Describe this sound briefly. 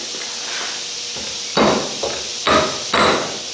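Irregular metal-on-metal knocks with short ringing as the steel spindle of a Dana 60 front axle is worked onto the knuckle: two knocks, a pause.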